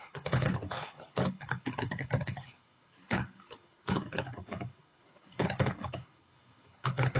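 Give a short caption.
Typing on a computer keyboard: several short runs of rapid keystrokes with pauses between them.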